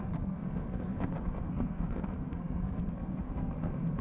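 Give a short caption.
Steady wind rush and road rumble on a Cycliq bicycle camera's microphone while the bike is ridden along the road, with the deep rumble loudest.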